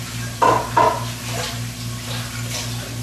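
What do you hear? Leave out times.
A bowl and other kitchenware being handled.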